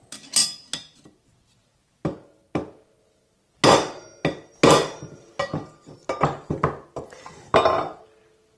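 A hammer striking an old flat-blade screwdriver wedged under a bicycle fork's steel headset crown race: over a dozen sharp metallic taps, each with a short ring, at an irregular pace. The two hardest blows come around the middle, followed by a quicker run of lighter taps. This is the crown race being knocked loose from its tight press fit on the fork steerer.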